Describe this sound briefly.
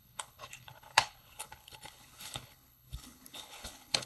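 Sporadic small clicks and knocks of hands working a cardboard box, piercing its side wall with a beaded craft awl.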